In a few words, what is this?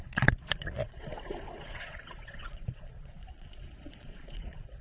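water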